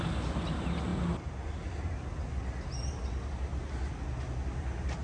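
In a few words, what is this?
vehicle engine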